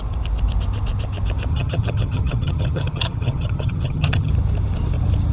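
A rapid, even train of small clicks, several a second, stopping about four seconds in, then a few single louder clicks: a southern puffer croaking as it is held out of the water.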